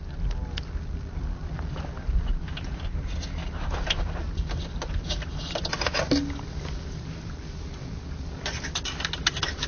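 Scattered light clicks and taps from hands working plastic cable plugs and the metal solar-panel frame, over a low steady background rumble.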